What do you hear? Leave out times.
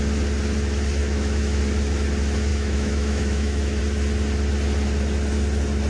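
Small fishing boat's engine running at a steady cruise while under way: a constant low rumble and hum under an even rushing hiss of wind and water.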